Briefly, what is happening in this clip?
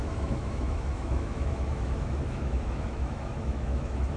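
Nippori-Toneri Liner rubber-tyred automated guideway train running along its concrete guideway, heard from inside the car.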